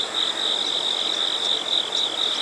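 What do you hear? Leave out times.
Crickets chirping in a steady, rapidly pulsing high trill that goes on without a break.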